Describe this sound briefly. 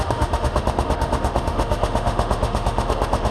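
Anzani three-cylinder W3 aero engine running, its firing a fast, even stream of sharp exhaust beats.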